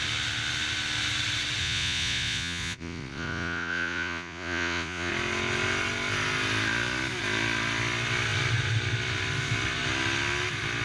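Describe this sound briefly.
Single-cylinder four-stroke sport quad engine under hard acceleration on the road, revving up and dropping back as it shifts through the gears, its pitch climbing and falling again and again.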